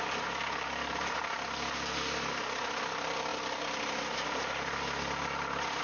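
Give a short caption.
FARMI CH260 HFC double-disc wood chipper running steadily under load, chipping sawmill slabs and tree tops fed in by a crane grapple.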